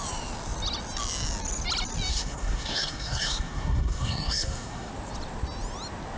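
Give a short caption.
Northern lapwings calling at night: a run of short, slurred, wheezy whistles that rise and fall, several overlapping.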